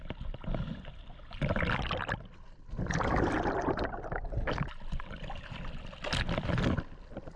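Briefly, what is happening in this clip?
Seawater splashing and gurgling around a camera held at the surface, with irregular louder splashes and sloshes as the camera dips through the waves.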